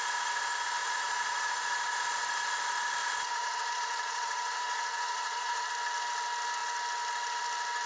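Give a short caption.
Metal lathe boring out a ring-shaped workpiece.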